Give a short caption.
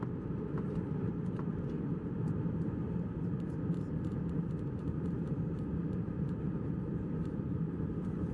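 Cabin noise of an Airbus A321-231 in descent, heard from a window seat over the wing: the steady drone of its IAE V2500 turbofans and the rush of air, with several steady hum tones.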